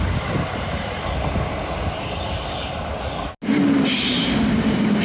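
A Southern Class 377 electric multiple unit passing at close range, a steady rumble of wheels and running gear. About three and a half seconds in the sound cuts off sharply and another electric train takes over with a steady low whine and a short hiss.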